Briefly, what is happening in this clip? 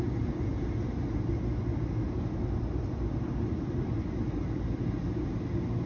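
Airliner cabin noise during the descent to land: a steady, unbroken rush of engines and airflow heard inside the cabin, heaviest in the low end.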